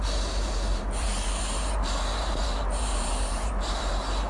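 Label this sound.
breathing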